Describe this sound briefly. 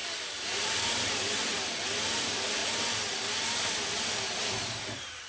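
Cordless drill running into the car's sheet-metal body panel.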